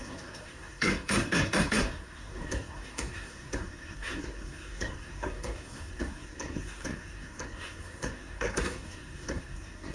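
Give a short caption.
Wooden spoon stirring pasta and knocking against cookware.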